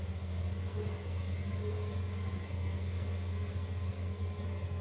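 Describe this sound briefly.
Excavator bucket dumping a load of earth and rock into a steel dump-truck bed.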